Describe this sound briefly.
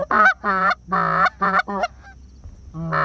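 Geese honking: quick runs of loud honks in three bunches.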